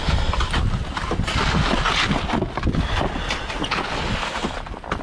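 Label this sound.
snow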